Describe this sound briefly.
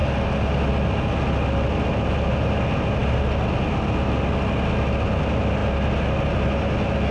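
Tractor with a roadside mower, running steadily: a constant heavy engine drone that holds the same pitch and level throughout.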